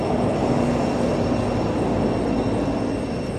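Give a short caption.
A motor vehicle passing by.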